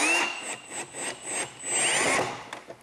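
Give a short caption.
Milwaukee Fuel cordless drill/driver driving Phillips screws into the grille bracket.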